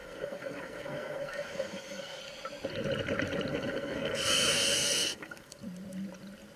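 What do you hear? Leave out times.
Scuba regulator breathing underwater.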